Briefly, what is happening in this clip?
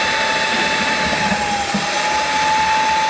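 Milwaukee M18 FUEL dual-battery wet/dry vac switched on and spinning up to a steady high-pitched whine on its high setting, sucking water from a bucket up the hose with a strong rush of air.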